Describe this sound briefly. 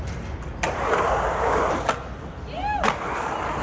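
Skateboard polyurethane wheels rolling over a concrete bowl, a steady rumble broken by several sharp clacks and knocks of the board.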